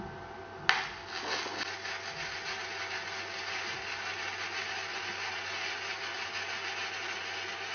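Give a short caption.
Gasless flux-cored wire welding arc from an iBell IGBT inverter MAG welder.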